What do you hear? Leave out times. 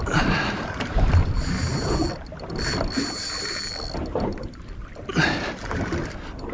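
Small boat rocking on the open sea, water slapping against the hull with dull thumps and wind buffeting the microphone.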